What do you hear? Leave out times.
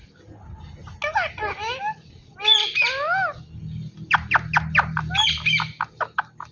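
Indian ringneck parakeet calls.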